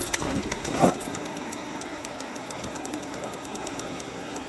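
Steady rush of a shallow river running over stones. About half a second in there is a brief low sound, and after it a quick run of faint ticks, about five or six a second.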